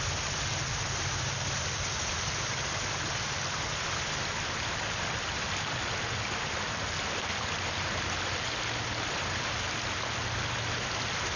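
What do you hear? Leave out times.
Steady rush and lapping of river water around a canoe, with a low steady rumble underneath.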